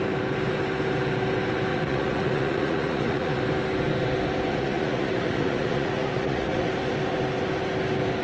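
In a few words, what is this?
engine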